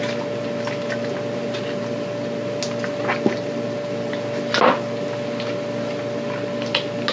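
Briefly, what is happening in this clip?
Raw chicken being worked apart by hand.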